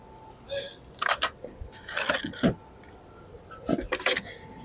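Metal hand tools clinking and clattering in a few short bursts as someone rummages through them for a large screwdriver.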